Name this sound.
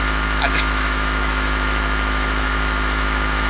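mains hum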